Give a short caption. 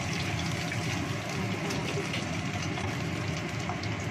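Chicken wings deep-frying in a small pot of hot oil, sizzling and crackling steadily as a wooden spatula stirs and lifts them.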